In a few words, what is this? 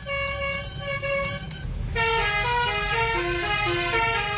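telolet horn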